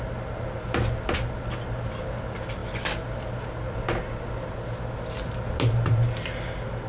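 Plastic card sleeves and holders being handled: a handful of scattered short clicks and rustles, the loudest about five and a half seconds in, over a steady low hum.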